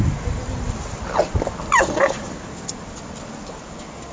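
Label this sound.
alpaca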